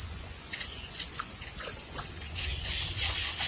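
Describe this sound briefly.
A steady, high-pitched chorus of insects, with a low, steady rumble underneath.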